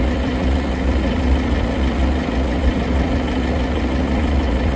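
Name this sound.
car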